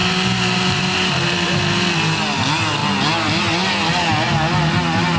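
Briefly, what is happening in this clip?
Two-stroke chainsaw running at high revs with a steady note.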